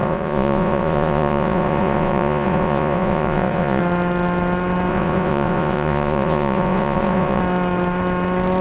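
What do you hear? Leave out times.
Turnigy 2826 2200kv brushless motor and propeller of a Wing Wing Z84 FPV flying wing droning in flight.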